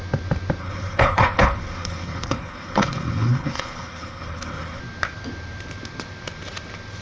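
Trading cards and their plastic sleeves and holders being handled on a table: a run of light clicks, three sharp loud taps in quick succession about a second in, then scattered fainter ticks.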